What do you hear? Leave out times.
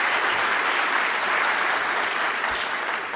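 Conference audience applauding.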